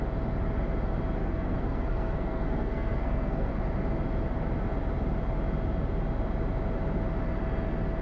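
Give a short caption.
Tour helicopter in flight, heard on board: a steady, unchanging rotor and engine noise with one constant whine above it.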